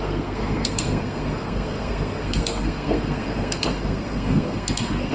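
Computer mouse button clicking: four quick double clicks, each a pair of sharp clicks, over a steady low hum.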